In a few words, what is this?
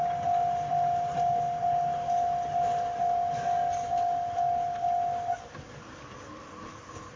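crossing bell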